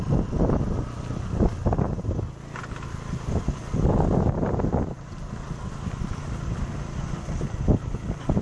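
Engine of a slow-moving motor vehicle running steadily, with wind buffeting the microphone in gusts.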